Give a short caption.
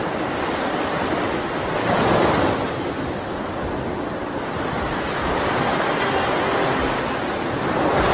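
Ocean surf: a steady wash of waves.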